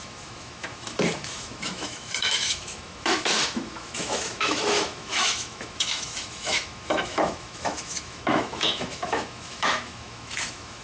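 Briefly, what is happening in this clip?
Hand sanding wood with a wing-handled sanding block and sandpaper.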